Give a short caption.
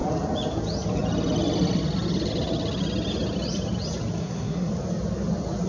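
Small birds calling: high, rapid trills and short upward-sweeping chirps, several times, over a steady low background rumble.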